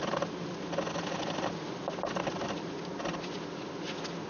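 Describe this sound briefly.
Lacquer paint stick rubbing and scratching over the engraved lettering of a radio faceplate, filling the letters with paint.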